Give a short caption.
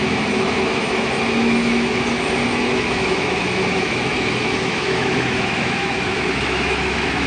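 Cable caterpillar haul-off machine running: a steady mechanical hum of its drive.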